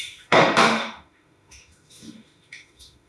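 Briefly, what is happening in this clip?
Soft, irregular clicks and smacks of people eating rice and chicken curry with their hands.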